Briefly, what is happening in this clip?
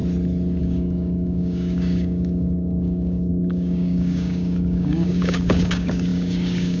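Steady engine drone with an even pitched hum, and a few short knocks and clicks of handling.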